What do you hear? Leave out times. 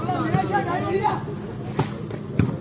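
Volleyball being struck during a rally.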